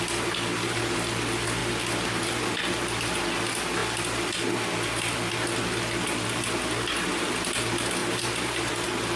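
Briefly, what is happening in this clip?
Fireplace crackling: sparse, irregular pops and ticks over a steady low hum.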